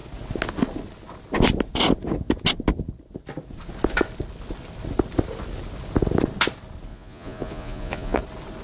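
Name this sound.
knocks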